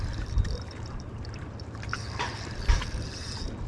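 Small waves lapping against a rocky lakeshore, with wind rumbling on the microphone and a few low thumps, the loudest near the start and about three seconds in.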